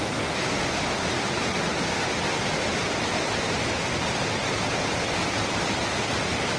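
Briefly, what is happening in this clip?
Rocky rainforest creek rushing and splashing over boulders in small cascades, a steady, loud rush of water.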